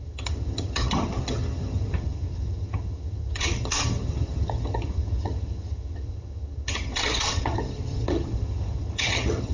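Harley-Davidson Twin Cam gearbox being shifted by hand at its gear-change lever: four bursts of light metallic clicks and clunks as it is worked into gear.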